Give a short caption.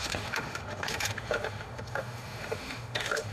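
Irregular clicks and light rattles of hands working plastic electrical connectors and parts among the ignition coils, as the coil-on-plug connectors are unplugged.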